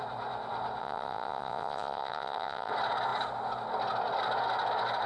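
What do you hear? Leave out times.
ESU Select sound decoder in an HO-scale Santa Fe PA/PB diesel locomotive pair, playing a recorded diesel engine running through a small speaker.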